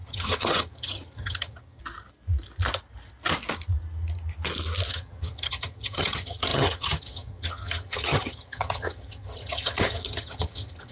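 Knife slitting the packing tape on a cardboard box, then the tape and flaps being ripped open: a run of irregular scrapes, rips and crinkles.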